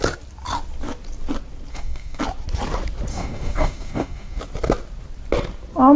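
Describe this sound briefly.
A large block of dyed ice being bitten and crunched: repeated sharp cracks as pieces snap off between the teeth, with chewing of the ice chunks in between.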